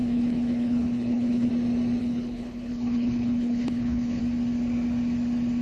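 A steady machine hum at one held pitch over a low rumble, with a single short click about four seconds in.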